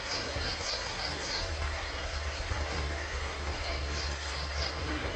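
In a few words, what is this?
bird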